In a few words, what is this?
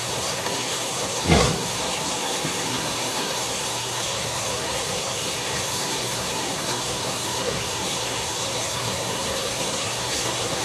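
water tap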